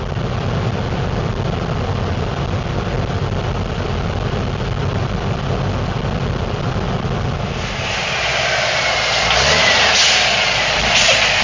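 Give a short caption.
A vehicle driving, with a steady low rumble.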